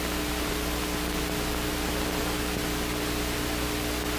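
Steady hiss and hum of an old film soundtrack between narration lines, with a few faint clicks, the clearest just under three seconds in.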